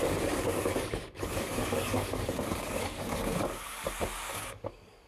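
Cordless drill spinning a 6-inch hole saw up through a drywall ceiling, grinding through the board inside a dust-catching cup. It stops for a moment about one and a half seconds in, runs again, and stops for good a little after five seconds.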